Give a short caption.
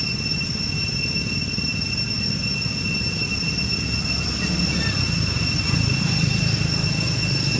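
Steady low rumble of outdoor background noise.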